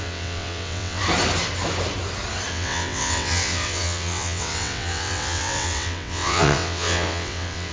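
Losi LMT Son-uva Digger RC monster truck driving on a carpeted course, its electric motor whining up and down with the throttle and its tyres rubbing on the carpet. Two louder swells come about half a second in and again past the middle.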